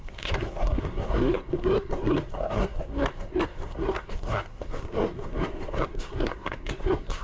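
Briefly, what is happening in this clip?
A person biting and chewing ice, with dense, irregular crunching and crackling throughout. It starts on soft powdery ice and moves on to bites into a frozen slab of coloured ice.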